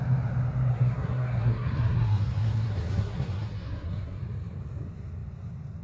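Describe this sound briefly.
Piston-engine propeller airplane flying past.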